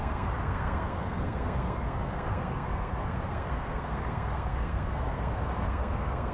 Birds singing, Fighter flight traveling through, The distant sound of traffic, Zoom H6 M/S
Taitung County, Taiwan, 17 January 2014